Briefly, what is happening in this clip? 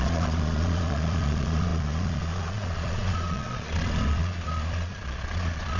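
Case 590 Super M backhoe's diesel engine running, its pitch rising and falling as the machine is worked.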